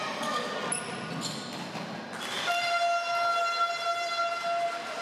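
A horn sounds one long steady blast of about two seconds, starting a little past halfway through. Before it comes the echoing noise of a sports hall.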